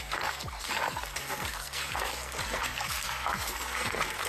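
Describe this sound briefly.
Footsteps wading through a shallow, stony stream: a quick, uneven run of splashes and sloshes over the steady rush of the running water.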